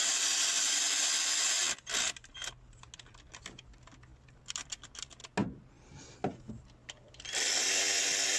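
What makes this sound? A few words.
power tool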